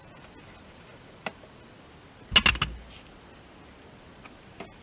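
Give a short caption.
Hands working at a car's front wing around the side indicator.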